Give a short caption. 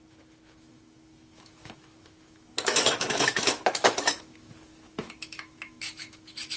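Scraping and rubbing as old silicone sealant is cleaned off a metal motorcycle part with a screwdriver and rag.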